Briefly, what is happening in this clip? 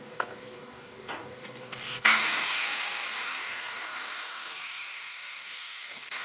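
Table-mounted circular saw running steadily, its pitch sagging each time the blade cuts through the wooden strip.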